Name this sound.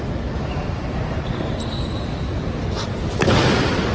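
marching stamps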